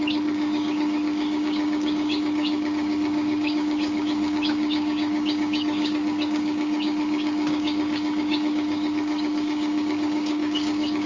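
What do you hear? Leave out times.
A steady machine-like hum runs throughout with a fast flutter.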